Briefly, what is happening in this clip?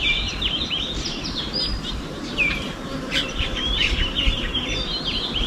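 Several birds calling and chirping at once, with many short chirps and whistles over a steady outdoor background hiss.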